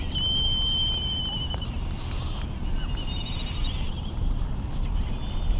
United States Minor Outlying Islands - Laysan albatross and Bonin petrel soundscape ...
Laysan albatross and Bonin petrel soundscape ... Sand Island ... Midway Atoll ... laysan calls and bill clapperings ... bonin calls and flight calls ... crickets ticking ... open lavalier mics ... warm ... blustery ...